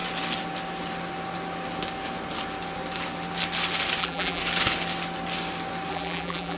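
Plastic packaging, bubble wrap and small zip-lock bags, rustling and crinkling in the hands in short bursts, loudest about three to four seconds in, over a steady faint hum.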